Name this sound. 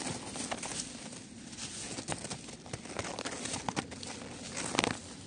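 grass rustling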